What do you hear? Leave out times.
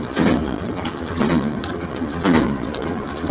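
A diesel railcar running at speed, heard from inside the car: a steady rumble and hum.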